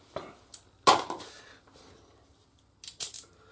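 Sharp clicks and taps of a small Torx bit driver and screws being handled: one loud tap about half a second in, then a quick cluster of clicks near the end.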